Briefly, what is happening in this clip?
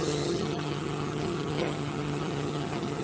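New Holland W130 wheel loader's diesel engine running steadily while the loader works a bucket of rubble.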